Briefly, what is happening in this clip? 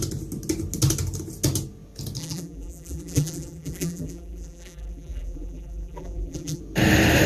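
Typing on a Logitech MX Keys Mini low-profile keyboard.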